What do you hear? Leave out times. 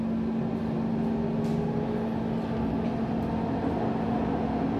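SMRT C151 metro train running, heard from inside the carriage: a steady rumble of wheels and running gear.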